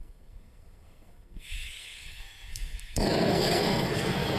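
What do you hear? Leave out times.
Hose-fed gas torch from an LPG cylinder.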